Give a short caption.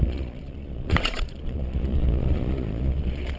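Mountain bike riding fast down a dirt trail: a steady low rush of tyre and wind noise, rising and falling with speed, broken several times by sharp clatters as the bike rattles over bumps.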